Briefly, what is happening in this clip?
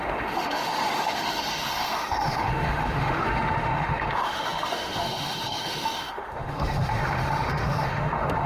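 Scuba diver breathing through an open-circuit regulator underwater.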